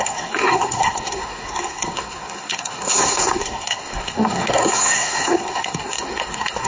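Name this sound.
scuba bubbles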